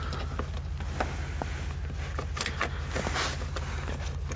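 Rubber door weather stripping being pressed back into a car's door frame by hand, giving a few soft clicks and rustles. A steady low hum runs underneath.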